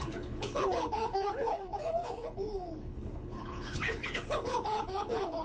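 Two babies laughing and babbling at each other in bursts of giggles, with a short lull midway before the laughter picks up again.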